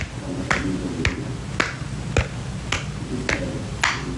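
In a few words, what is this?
clicks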